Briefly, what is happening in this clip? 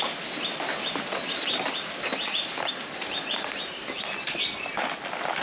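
Small birds chirping in short repeated calls, with a few sharp clicks.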